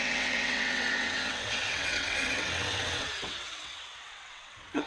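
Corded jigsaw cutting through plywood, its reciprocating blade buzzing steadily; about three seconds in the motor is switched off and runs down. A sharp knock comes just before the end.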